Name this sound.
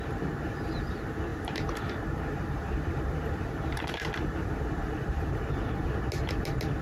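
paint palette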